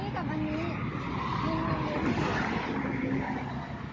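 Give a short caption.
A vehicle passing on the road.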